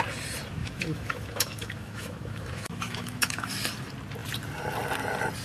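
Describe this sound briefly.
Eating grilled snails: many small clicks and taps of snail shells and toothpicks against each other and the foil tray, with chewing in between.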